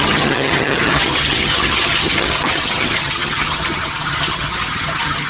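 Garden fountain jets splashing into a stone water channel, a steady rush of running water that is loudest for about the first second, then fades to a quieter steady wash. A single sharp click comes near the middle.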